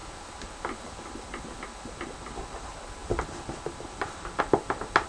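Irregular small mechanical clicks and taps, growing louder and coming in a quick cluster near the end: the levers and moving parts of a ventriloquist dummy's head being worked.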